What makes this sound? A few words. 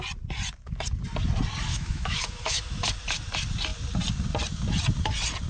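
spoon scraping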